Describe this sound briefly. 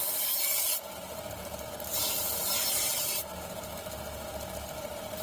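Knife blade being sharpened on a running belt grinder: a steady motor-and-belt tone with loud rasping hiss each time the blade is pressed to the abrasive belt.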